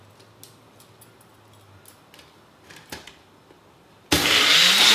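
Small personal blender: a knock as the cup goes onto the base, then about four seconds in the motor starts suddenly and runs loudly, rising in pitch as it spins up, blending firm tofu.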